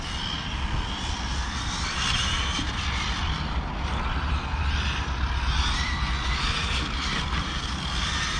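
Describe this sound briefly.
Serpent SRX8 GTe 1/8 electric GT RC car's brushless motor whining around the track, its pitch rising and falling again and again as it speeds up and slows.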